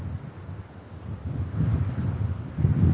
windy-mountain-plains by dwightsabeast (improved)
Edit of "windy mountain plains" by DwightSaBeast. Interference has been removed, as well as various noises caused by the author to create as smooth a resource as possible.
wind, mountain-wind